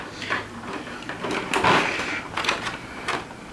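A small knife cutting through adhesive tape on a plastic miniature tray, with scraping and handling clicks; one louder knock about one and a half seconds in.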